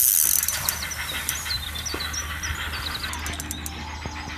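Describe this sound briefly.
Hooked fish thrashing at the water surface.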